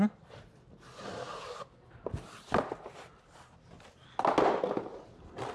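Cardboard and plastic packing being handled while a washing-machine tub is unpacked from its carton: rustling and scraping of cardboard, a sharp knock a little before the middle, and a louder crackling rustle about three-quarters of the way through.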